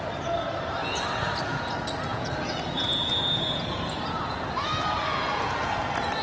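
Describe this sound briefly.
Indoor volleyball game play: the ball being struck and bouncing, short high sneaker squeaks on the court floor, and a steady din of spectator and player voices in a large gym.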